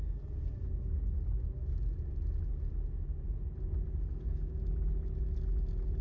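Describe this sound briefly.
Car interior road noise while driving: a steady low rumble of tyres and engine with a faint steady hum, and a couple of light clicks.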